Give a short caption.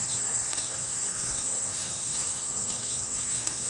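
Steady high-pitched drone of insects in rural vegetation.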